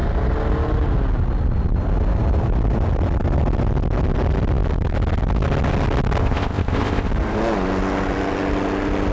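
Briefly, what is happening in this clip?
A car engine accelerating hard through the gears: its pitch climbs, drops back at each shift and climbs again, over a heavy low wind rumble.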